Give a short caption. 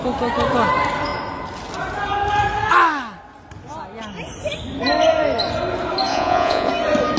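A basketball being dribbled and bouncing on a gym floor during a game, mixed with players' and onlookers' voices in a large gym.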